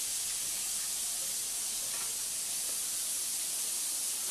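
Squid tentacles sizzling on an electric tabletop grill: a steady hiss.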